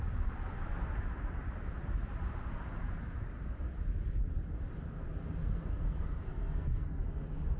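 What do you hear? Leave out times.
Road traffic going by, with a steady low rumble throughout.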